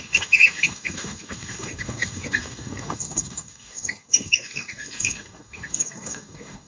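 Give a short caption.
African wild dogs, pups and adults, twittering: rapid, high-pitched squeaky chirps, the excited social calls of a pack at play.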